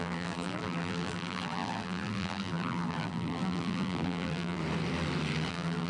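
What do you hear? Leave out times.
Motocross dirt-bike engines revving hard, the pitch climbing and falling again and again as riders accelerate, shift and back off around the track.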